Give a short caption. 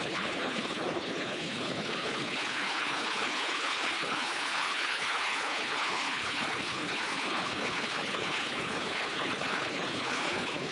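Steady running noise of a ride-on miniature live-steam train on the move.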